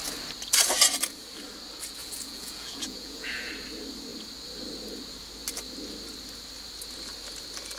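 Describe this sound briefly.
Stainless camping pot and lid clanking as the pot is handled.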